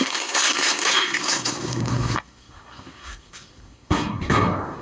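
Plastic stretch wrap around steel shelf bars crinkling and rustling under a hand, cutting off abruptly about two seconds in. Near the end, a short knock with a brief ring follows.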